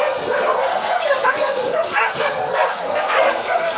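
Several dogs fighting: a continuous tangle of overlapping barks and yelps from more than one dog, with no break.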